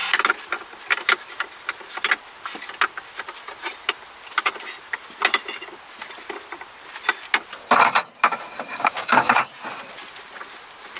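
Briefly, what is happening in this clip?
Handling sounds from a board glue-up.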